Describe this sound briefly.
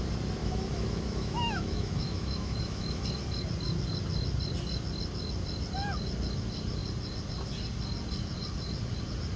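Forest insects chirping in a fast, even pulse with two high overlapping trills, over a steady low rumble of background noise. A few faint short rising calls come through now and then.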